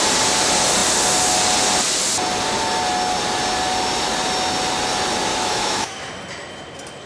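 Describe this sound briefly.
Steady factory machinery noise from a truck assembly plant.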